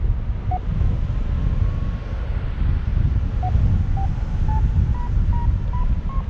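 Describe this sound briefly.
Airflow rushing over the microphone in paraglider flight.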